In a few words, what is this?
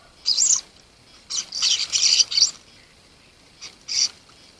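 starling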